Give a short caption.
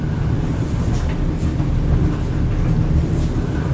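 Westinghouse overhead traction elevator car travelling upward.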